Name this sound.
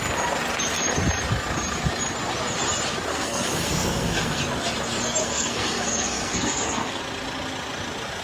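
engine hum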